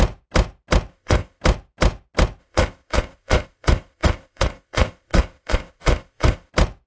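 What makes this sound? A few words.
car door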